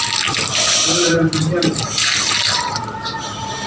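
Water splashing and dripping as it is poured from a hand-held plastic jug onto potted aloe vera plants, in uneven spurts.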